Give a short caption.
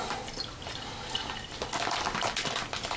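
Plastic F-pack pouch crinkling in several irregular bursts as it is squeezed and tipped to empty its contents into a carboy of wine.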